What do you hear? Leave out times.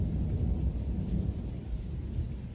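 Heavy rain falling steadily through rolling thunder.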